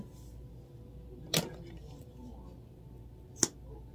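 Three short clicks and knocks of small makeup items being handled, over a quiet room hum: a faint one at the start, a louder knock about one and a half seconds in, and a sharp click near the end.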